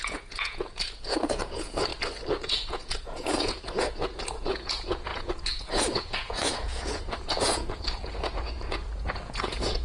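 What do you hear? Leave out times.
Close-miked chewing with many sharp, crisp crunches as raw green chili peppers and bamboo shoots are bitten and chewed.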